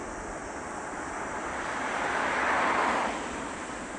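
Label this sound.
jet engine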